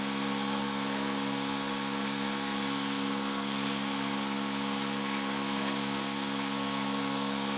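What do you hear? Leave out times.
Steady electrical hum made of several fixed tones over a hiss.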